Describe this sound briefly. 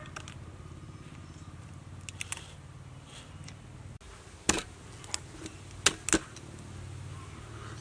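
Cleaver chopping a raw mud crab on a wooden cutting board.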